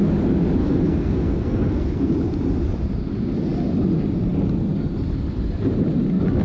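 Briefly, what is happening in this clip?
Roller coaster train running along its track at speed, with a steady deep rumble and wind buffeting the on-ride microphone.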